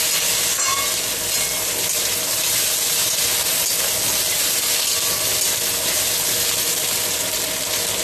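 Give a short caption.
Vegetable pieces sizzling in hot oil in a metal kadai as they are stir-fried, a steady hiss, with the flat metal spatula scraping and knocking against the pan in scattered clicks.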